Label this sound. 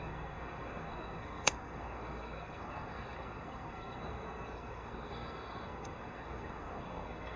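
fishing pliers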